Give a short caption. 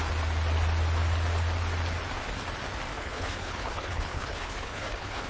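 Steady rain falling on the leaves of a tree, an even hiss of many drops.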